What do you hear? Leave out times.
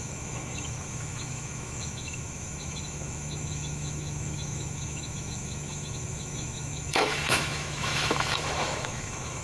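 A compound bow shot.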